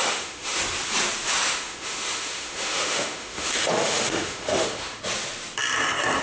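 Aluminium chiffon tube pan being lifted and handled, with several knocks and clatters and rubbing scrapes as a spatula loosens the cake from the pan's base.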